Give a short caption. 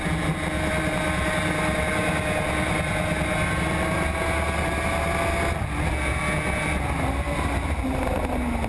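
Suzuki RG500's two-stroke square-four engine running hard, its pitch climbing through the gears with a break at each change, over wind rushing past the bike.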